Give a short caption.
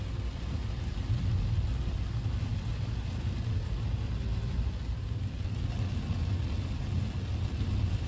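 Steady engine and tyre noise heard inside a car cruising on a highway, with the hiss of rain and a wet road.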